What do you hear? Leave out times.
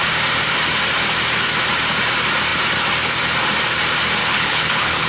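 Farm tractor engine running steadily at constant speed, a continuous drone with a steady rushing hiss over it.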